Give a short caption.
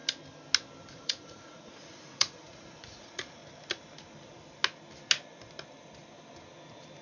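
Hand work on a laptop's frame and the clamps holding it during a hinge repair.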